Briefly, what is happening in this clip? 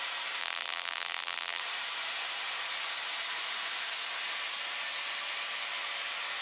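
Fein angle grinder's electric motor running free at no load: a steady high whine over a loud, even, airy hiss.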